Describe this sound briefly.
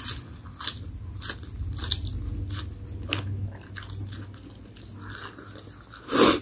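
A person chewing and biting barbecued chicken with rice close to the microphone, with many small wet clicks and smacks.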